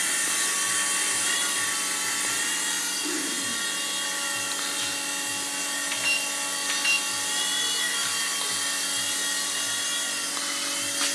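V911 micro RC helicopter's small electric motors whining steadily in flight, the tones wavering slightly in pitch as the throttle changes, with a fluttering beat from the rotor underneath. A few light ticks come through in the second half.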